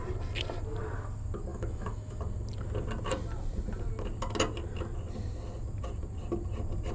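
Light, scattered metallic clicks and small scrapes of fingers working the stud and fittings of a Firestik door-edge antenna mount.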